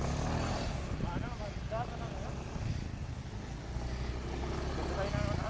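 Small motor scooter engine running as it is ridden in circles through loose beach sand, with a steady low engine note throughout.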